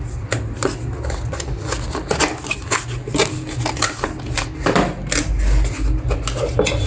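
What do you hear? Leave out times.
A cardboard product box being handled and opened: the inner box slid out of its printed sleeve and the lid lifted, with irregular scraping, rustling, clicks and knocks of card, over a low steady hum.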